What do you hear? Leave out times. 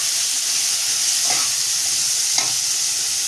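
Onions frying in hot oil in a kadai over a high gas flame, a steady sizzle, with about five short stirring strokes against the pan.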